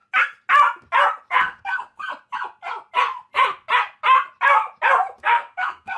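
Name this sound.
dog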